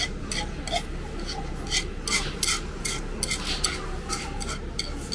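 Chopsticks clicking and scraping against a soba bowl in quick, irregular taps while the last bits of broth and toppings are gathered, over a low, steady background hum.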